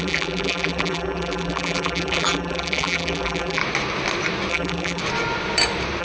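Steel fork stirring and clinking against a small glass bowl as gram flour (besan), spices and water are beaten into a paste: frequent light clicks, with a sharper clink about two seconds in and another near the end.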